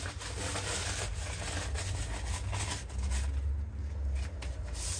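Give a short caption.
Crumpled plastic snack bag crinkling and rubbing as it is pressed and smoothed flat over a painted board by gloved hands, in irregular scratchy strokes.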